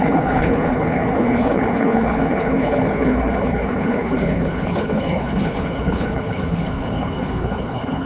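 Tokyo Metro Hanzomon Line subway train running through the tunnel, heard from inside the car: a continuous running rumble with steady motor tones that slowly gets quieter, and a thin high tone joining about halfway through.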